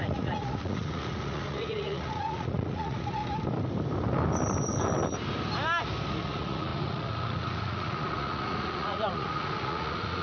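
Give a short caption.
Steady road and traffic noise from trucks and other vehicles moving along a road.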